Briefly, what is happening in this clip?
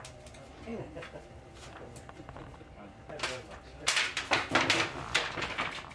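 Bamboo culm splitting by hand.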